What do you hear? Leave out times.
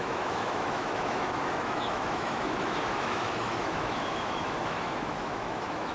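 Steady outdoor background noise, with a few faint, short high chirps scattered through it.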